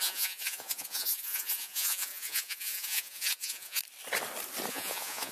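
Dry bark being peeled and torn off a dead birch tree: an irregular run of crackling and tearing.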